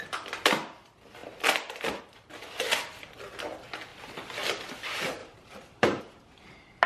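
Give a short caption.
Cardboard box being opened and unpacked by hand: irregular rustling, scraping and tearing of cardboard and packing material in short strokes.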